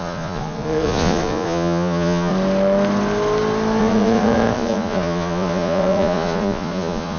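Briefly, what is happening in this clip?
Peugeot 306 Rallye's four-cylinder engine heard from inside the cabin under hard acceleration on track.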